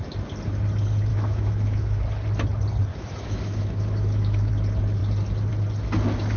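Boat engine idling with a steady low hum, over water sloshing and lapping against the hull.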